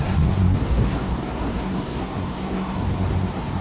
The sound of a distant thunderstorm. Please write in the comments where you used this sound. Thanks!
electricity, rain, storm, Thunder, thunderstorm, field-recording, weather, lightning, sparks, nature, phenomena, clouds, rumble, noise